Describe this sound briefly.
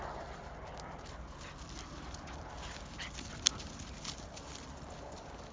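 A kelpie puppy and another dog running and scuffling through dry fallen leaves and grass, their paws rustling and crunching the leaves.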